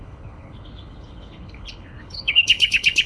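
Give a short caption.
Common nightingale singing.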